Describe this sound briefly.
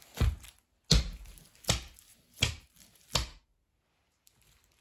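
Tap steps in trainers taped with clear tape at toe and heel, knocking on a board laid over carpet.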